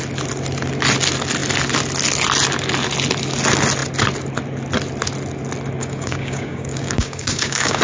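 Plastic shrink-wrap on a DVD case being picked at and torn off by hand: irregular crinkling and crackling, with a few sharper clicks near the end.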